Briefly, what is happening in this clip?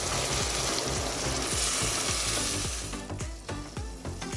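Water being poured into a hot pot of sautéed mackerel, onion and tomato, hissing and sizzling as it hits the hot oil.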